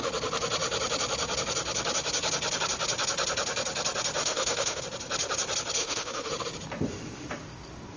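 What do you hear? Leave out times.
Hard graphite pencil scratching rapidly back and forth on drawing paper, hatching and cross-hatching a shading square.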